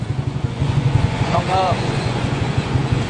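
Modified scooter's single-cylinder engine idling steadily at about 1,300–1,500 rpm with a fast, even low pulse.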